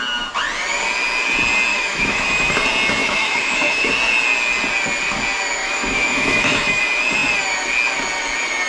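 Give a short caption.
Black+Decker electric hand mixer running, its beaters churning thick chocolate cake-mix batter in a glass bowl.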